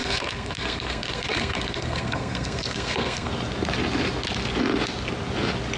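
Frosted cookie topped with crunchy animal crackers being broken apart and chewed close to the microphone, with irregular sharp crunches and crackles and a low steady hum underneath.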